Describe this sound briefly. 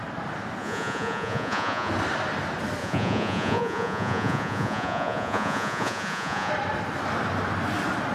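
Ice hockey being played in an indoor rink: steady scraping of skates on ice and clacks of sticks and puck, with several sharp knocks.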